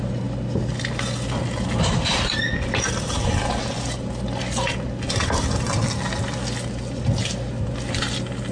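Wooden spoon stirring and mashing soft-cooked rice into tuwo in a stainless steel pot, with scattered knocks of the spoon against the pot, loudest one and a half to two and a half seconds in. A steady low hum runs underneath.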